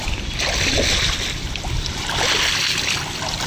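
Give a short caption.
Muddy shallow water splashing and sloshing as people wade through it and work a bamboo screen fence, with irregular small splashes throughout.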